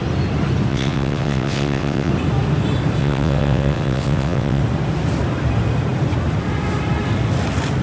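Busy street din: a steady low rumble of road traffic with background crowd chatter and a few short clicks.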